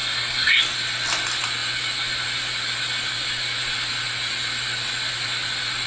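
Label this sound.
budgerigar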